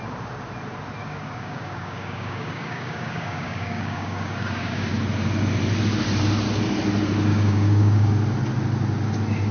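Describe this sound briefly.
Road traffic going by.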